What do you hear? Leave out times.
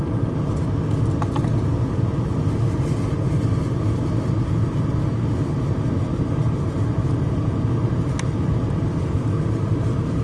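Twin-engine jet airliner's engines rumbling steadily as it climbs away after takeoff.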